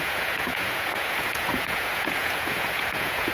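Rain falling in a soft steady hiss, with single drops tapping close by at an uneven pace, about three a second.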